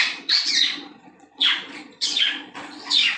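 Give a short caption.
Young budgerigars calling.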